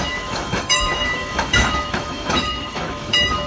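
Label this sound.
train wheels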